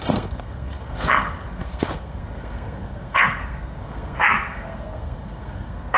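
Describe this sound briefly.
Spitz dog barking in single, spaced barks.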